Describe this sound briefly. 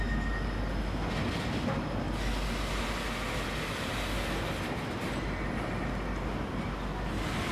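Container freight wagons rolling past: a steady rumble of steel wheels on rail, with a few brief faint high squeals from the wheels.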